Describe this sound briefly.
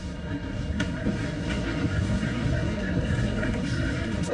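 Diesel locomotive's multi-tone air horn sounding the grade-crossing signal: long, long, short, long. Between and after the blasts, the train's engine and wheels running past, with wheel clatter as the cars cross.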